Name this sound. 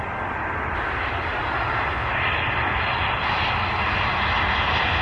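jet airliner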